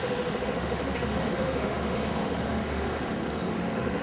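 City bus engine running at the stop, a low steady rumble over busy street traffic noise; the rumble swells about half a second in and eases near the end.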